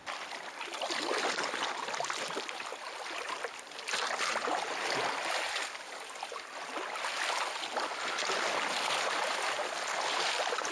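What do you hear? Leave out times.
Choppy lake water splashing and sloshing against a kayak's hull as it is paddled, with irregular splashes from the paddle blade.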